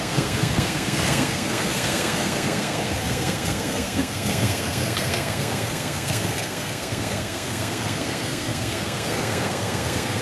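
Sea swell washing and breaking against the rocks of a narrow coastal gorge: a steady rushing wash.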